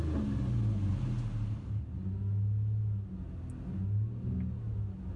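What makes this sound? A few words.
truck exhaust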